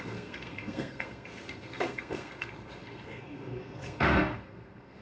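A single short, loud thump about four seconds in, over faint scattered clicks and room sound.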